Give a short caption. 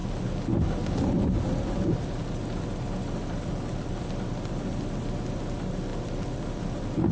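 Steady rain heard from inside a parked vehicle's cab.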